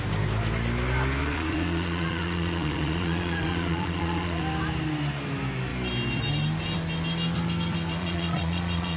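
A motor vehicle engine revved up and held, easing off about five seconds in and revved again, with a high pulsing beep joining about six seconds in.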